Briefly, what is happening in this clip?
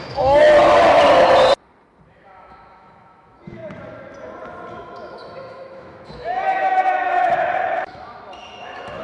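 Basketball game sound in an echoing gymnasium: a ball bouncing, short squeaks, and players' voices.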